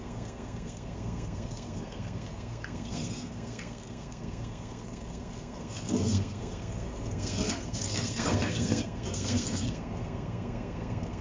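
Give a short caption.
Kitchen tap running into a stainless-steel sink while cut potatoes are rinsed in a plastic basket under the stream. The water sound is steady.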